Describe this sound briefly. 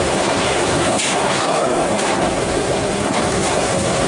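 A long metal ladle knocking and scraping against the sides of a large metal cooking pot as it stirs wet rice, in irregular clanks over a steady background noise.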